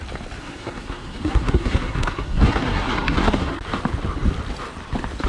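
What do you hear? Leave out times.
Full-suspension mountain bike riding down a wet, muddy trail: tyres rolling over sloppy dirt with a rapid clatter of knocks over bumps.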